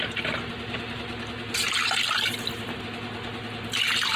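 Water poured from a plastic dipper into a metal pot of raw pork bones, splashing in two bursts, one about two seconds in and one near the end, over a steady low hum.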